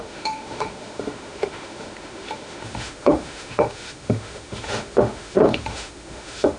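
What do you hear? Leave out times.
Wooden spatula knocking and scraping against a glass mixing bowl as a crumbly dough is mixed.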